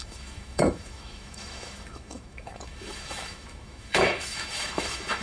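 A pill and a glass of water handled on a hard counter: a few short clicks and knocks over a quiet room, with a louder sharp sound about four seconds in.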